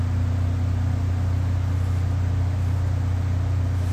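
Steady low hum with a faint even hiss over it; no distinct handling sounds stand out.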